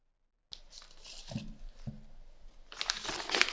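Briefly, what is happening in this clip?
Clear plastic sheeting crinkling and rustling in bursts as it is handled, with a few dull knocks of wooden boards.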